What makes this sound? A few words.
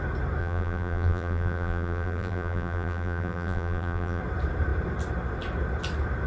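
room tone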